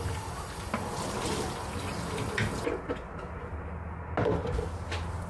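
Kitchen tap running over a plastic ice cube tray being rinsed in a stainless steel sink, with small plastic clicks. The water stops about halfway, and a loud knock follows as the tray is put down on the steel draining board.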